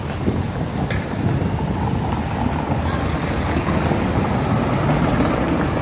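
City street sound: a steady low rumble of traffic and wind on the microphone, with a brief high squeal near the start.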